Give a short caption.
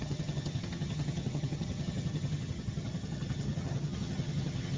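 CH-47 Chinook tandem-rotor helicopter lifting off and hovering low: fast, even rotor chop with a steady high turbine whine over it.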